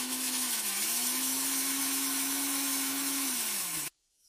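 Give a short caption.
Electric mixer grinder running with its steel jar, grinding chilli and spices into a wet masala paste. A click as it is switched on.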